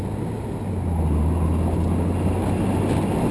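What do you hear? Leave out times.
Mercedes-Benz C63 AMG's 6.2-litre V8 idling quietly.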